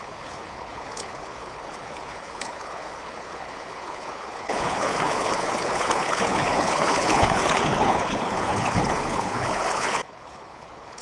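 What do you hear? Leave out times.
Shallow river rapids rushing over rocks around a canoe being lined through by hand.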